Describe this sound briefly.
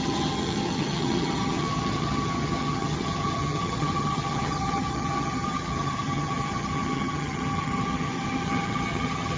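Airliner auxiliary power unit running with a steady turbine whine and rush.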